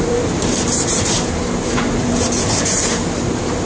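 Maestro Wu G-01 fillet knife's blade slicing through a pineapple's tough rind, making short scratching strokes in two spells, about a second in and again near three seconds.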